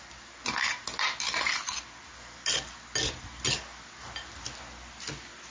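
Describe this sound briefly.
Metal spoon clinking and scraping against a ceramic bowl while stirring brown sugar into grated sweet corn, in irregular knocks with short pauses between them.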